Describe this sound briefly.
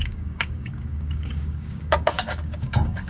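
Steel lug nuts clinking and rattling as they are handled and spun by hand onto the wheel studs while a car wheel is refitted, a run of short, irregular metallic clicks.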